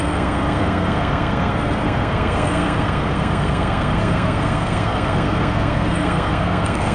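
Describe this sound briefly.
Diesel city transit bus engine running steadily, a low, even drone with a faint steady whine above it.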